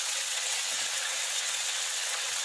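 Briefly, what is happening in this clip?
Vegetables sizzling in hot oil in a pan, stirred with a metal spatula.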